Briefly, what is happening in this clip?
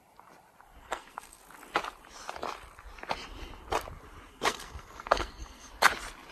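A hiker's footsteps crunching on a gravelly, rocky mountain trail.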